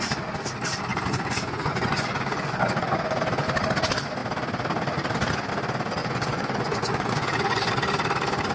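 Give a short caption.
One-bag concrete mixer running steadily.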